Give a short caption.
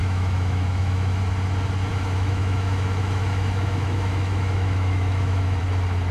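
Heavy earthmoving machine's diesel engine running, a deep steady drone whose pitch shifts a few times.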